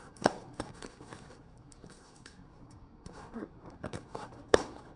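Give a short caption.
A tape-wrapped shipping parcel being cut open with scissors and torn by hand. Irregular sharp snips and snaps mix with the tearing and crinkling of packing tape and plastic wrap.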